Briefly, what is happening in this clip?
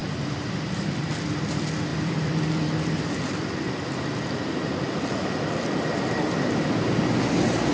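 Steady low rumble of a running engine, with a faint high steady tone above it.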